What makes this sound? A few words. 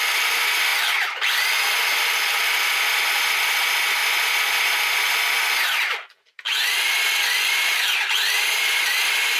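mini chopper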